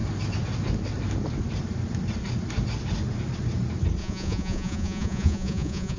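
Tour bus driving along: a steady low engine drone with frequent rattles and clicks from the moving vehicle.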